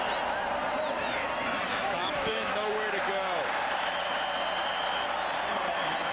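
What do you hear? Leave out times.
Large stadium crowd noise.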